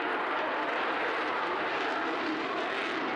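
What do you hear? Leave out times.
Saab JAS 39C Gripen's single Volvo RM12 turbofan at high power through display manoeuvres: loud, continuous jet noise with a sweeping, phasing quality as the jet's distance changes.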